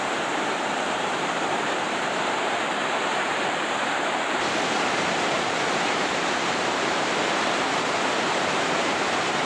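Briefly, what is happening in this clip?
River rapids: a steady, loud rush of whitewater.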